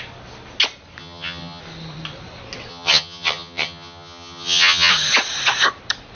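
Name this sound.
footsteps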